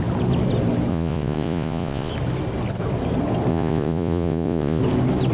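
Common kingfisher giving one short, sharp, high-pitched call about two and a half seconds in, over a steady low background rumble.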